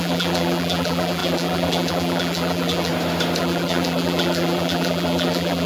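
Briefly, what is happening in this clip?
A steady low mechanical hum, engine-like, with a fast, regular ticking over it.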